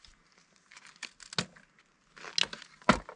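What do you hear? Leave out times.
Hatchet blows breaking up a wooden pallet.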